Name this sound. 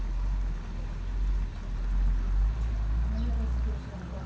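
pouring liquid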